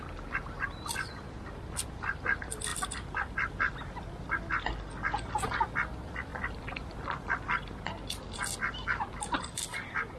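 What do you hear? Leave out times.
Mallards quacking: a steady run of short quacks, many in quick succession throughout.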